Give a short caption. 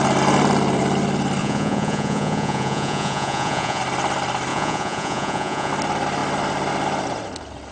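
A few sharp knocks and clicks.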